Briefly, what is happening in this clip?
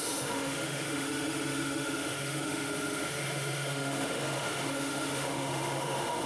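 A 775 DC hobby motor spindle runs steadily while a 4 mm high-speed steel end mill cuts a slot in brass. The motor's steady whine sits under a rasping cutting noise that swells in stretches as the cut loads.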